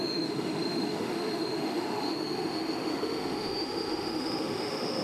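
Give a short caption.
Model gas turbine in a 5-inch gauge GT3 locomotive spooling up during start-up, just after kerosene is fed in: a steady rush of air with a high whine that climbs slowly in pitch.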